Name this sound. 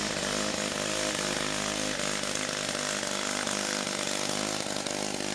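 scooter engine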